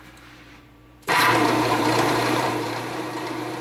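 Flatmaster drum sander switched on about a second in, its motor starting abruptly and then running with a steady hum and rushing air noise.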